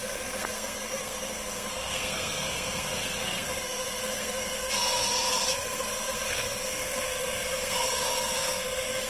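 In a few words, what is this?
CNC lathe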